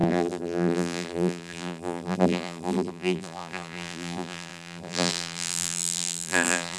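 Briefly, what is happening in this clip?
Soft wordless vocal sounds, cooing and whimpering, as a baby is lifted and hugged.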